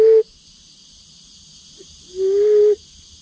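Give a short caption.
Mouth-blown reed decoy call for emerald doves.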